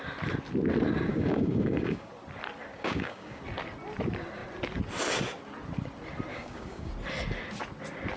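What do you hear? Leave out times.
Footsteps of someone walking on a gravel and grass path, a string of short irregular crunches.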